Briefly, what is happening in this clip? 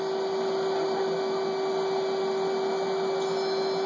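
Oscillating cast saw with a dust-vacuum attachment running with a steady whine.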